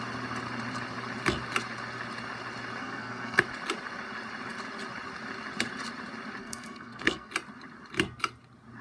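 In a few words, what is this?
ceiling fan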